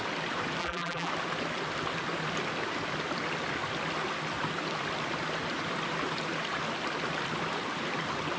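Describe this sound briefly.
Shallow rocky mountain creek running over stones, a steady rush of water.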